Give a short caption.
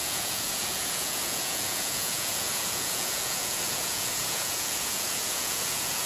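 Waterfall.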